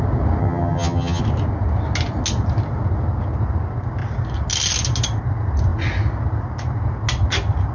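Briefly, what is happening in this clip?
Socket ratchet wrench clicking in short runs on the connecting-rod cap nuts of an engine block, over a steady low rumble.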